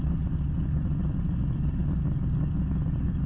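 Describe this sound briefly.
Junk race car's engine idling steadily, heard from inside the car.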